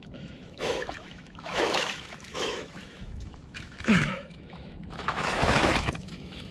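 Ragged, gasping breaths and a short falling groan about three and a half seconds in, from a man immersed in an ice hole, with water splashing and sloshing around him as he moves: cold-shock breathing in icy water.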